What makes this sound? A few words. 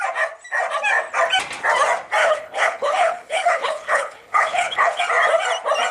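dog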